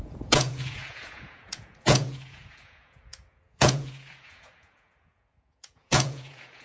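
Four suppressed rifle shots from a 14.5-inch AR-pattern rifle fitted with a Dead Air Ventum titanium flow-through suppressor. The shots come about two seconds apart, each a sharp report with a ringing tail that dies away over about a second. The bullet's supersonic crack still comes through, so the shots are not really hearing safe. A few faint clicks fall between the shots.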